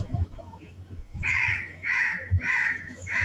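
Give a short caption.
Crow cawing.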